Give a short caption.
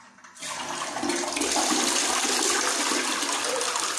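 Franz Viegener Napoli toilet flushing: a few sharp clicks.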